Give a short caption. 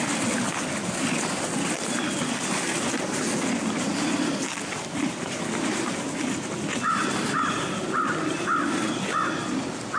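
A bird calling over and over in the background.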